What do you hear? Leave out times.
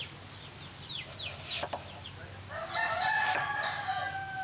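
A large knife slicing an eggplant into rounds on a wooden chopping block, giving sharp single knocks now and then, while roosters crow several times in the background.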